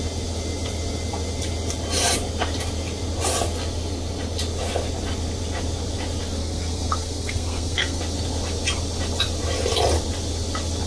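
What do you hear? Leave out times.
A person eating soup with chopsticks and a wooden spoon: scattered light clicks of utensils against a ceramic bowl, with chewing and a few louder slurps, over a steady low hum.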